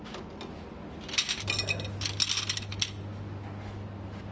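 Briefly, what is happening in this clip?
Restaurant clatter.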